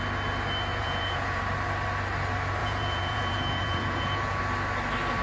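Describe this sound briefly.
A heavy vehicle's engine running with a backup-warning beeper.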